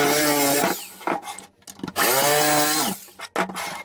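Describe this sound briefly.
A jigsaw cutting through a plastic milk crate in about five short runs.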